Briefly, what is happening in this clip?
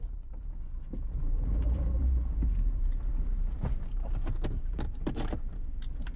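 Low engine and road rumble heard inside the cabin of a 2006 Suzuki Grand Vitara 2.0 driving over a rough dirt track, with scattered knocks and rattles as it goes over the bumps.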